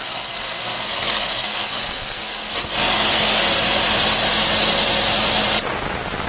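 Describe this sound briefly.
Band sawmill running, its blade cutting lengthwise through a long, crooked rambutan log, a steady mechanical whir with sawing noise.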